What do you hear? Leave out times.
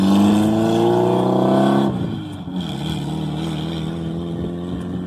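A vehicle engine accelerating.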